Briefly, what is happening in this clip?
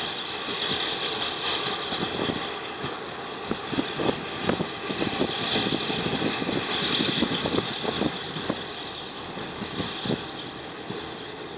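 A boat engine running steadily at an even pitch, with irregular low thumps throughout.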